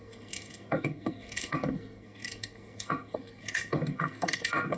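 Irregular sharp clicks and knocks of kitchen utensils and food being handled during cooking prep, about a dozen of them, the loudest about four and a half seconds in.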